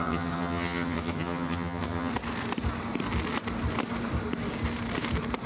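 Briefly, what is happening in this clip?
Fireworks display: a continuous dense crackling of aerial shells and crackle effects bursting overhead, with many sharp cracks and bangs, over a steady low hum.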